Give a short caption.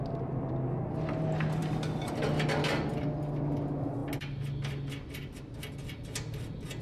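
An ignition switch and its wiring being worked by hand into a sheet-metal switch box.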